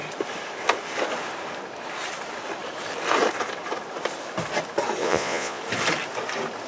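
Campfire crackling, with irregular sharp clicks over a steady hiss, and a few rustles and low knocks from handling near the fire.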